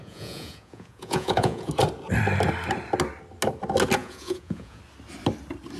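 Fuel filler door of a 1997 Lincoln Town Car pressed open and the gas cap worked loose by hand: a run of plastic clicks and knocks, with a short hiss about two seconds in.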